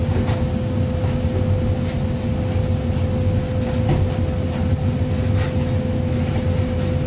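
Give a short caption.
Excavator's diesel engine running steadily, heard from the cab, with a steady whine over the rumble and scattered light clicks.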